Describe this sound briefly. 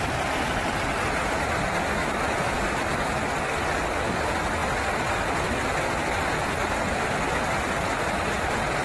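Shallow stream at its normal low flow, running over a gravel bed and small riffles: a steady rush of water with no change in level.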